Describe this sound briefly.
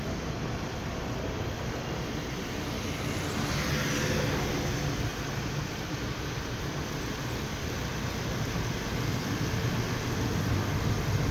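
Riding a motorbike through traffic on a wet road: a small engine running steadily under the hiss of tyres on wet tarmac, with other motorbikes and cars around.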